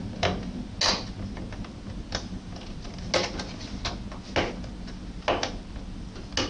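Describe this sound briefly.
Irregular sharp plastic clicks, taps and rustling of computer cables and connectors being handled inside a desktop PC case, as an IDE ribbon cable's connector is pressed onto the motherboard header.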